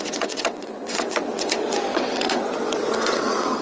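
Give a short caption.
Hand ratchet clicking in quick runs while driving in a grille mounting bolt, with separate clicks and taps in between.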